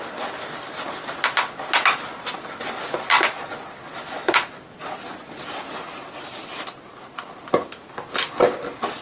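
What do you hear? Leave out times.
Scattered sharp clicks.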